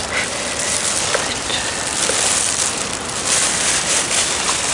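Rustling and scuffing noise of a handheld camera being carried and handled, swelling and fading several times, with a few faint clicks.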